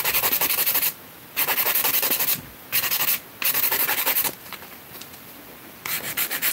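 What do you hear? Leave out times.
Hand nail file rasping against acrylic stiletto nails in quick back-and-forth strokes, in about seven short, faint bursts with brief pauses between them, smoothing and refining the nail surface.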